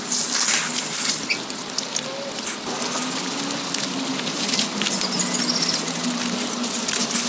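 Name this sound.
skin scrubbing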